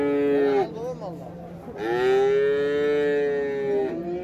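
Cattle mooing: a short moo ends just under a second in, a long moo of about two seconds follows in the middle, and another begins near the end.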